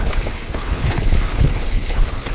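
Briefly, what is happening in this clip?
Mountain bike riding down a dirt forest trail: tyres rumbling over the ground, with sharp rattles and knocks from the bike over bumps.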